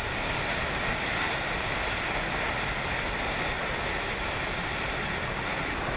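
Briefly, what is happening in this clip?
Typhoon eyewall wind and driving rain: a loud, steady rush of wind noise, heavy in the lows, with the wind buffeting the microphone.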